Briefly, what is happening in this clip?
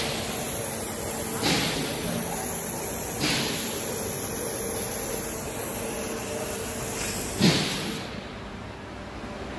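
YF waterjet cutter's high-pressure jet hissing as it cuts glass under water.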